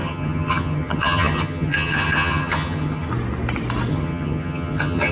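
Metal slotted serving spoon clinking and scraping against bowls while scooping mayonnaise into macaroni salad: scattered sharp clinks, with a quick run of three about two seconds in and two more near the end.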